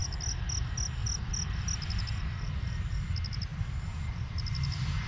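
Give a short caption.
Jet airliner engines.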